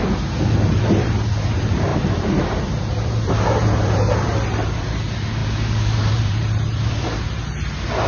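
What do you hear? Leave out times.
Coin-operated car-wash pressure washer spraying water onto a van's bodywork: a steady hiss of spray whose loudness shifts as the jet moves over the panels, over a low hum that cuts out and comes back several times.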